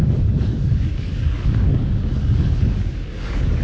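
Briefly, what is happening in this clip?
Wind buffeting the camera's microphone on a boat at sea: a loud, steady low rumble with the sea and waves underneath.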